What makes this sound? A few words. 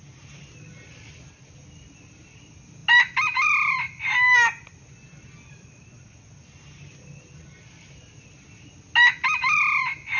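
junglefowl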